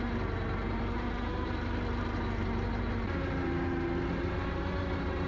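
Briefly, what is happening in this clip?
Tractor engine running steadily under load while hauling a log with a hydraulic log grapple.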